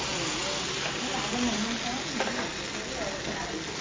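Batter sizzling in hot oil in a bánh khọt mold pan as it is ladled into the cups, a steady frying hiss.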